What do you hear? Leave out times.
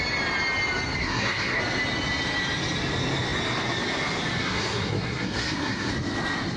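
Ilyushin Il-76's four turbofan engines roaring and whining as the jet lands.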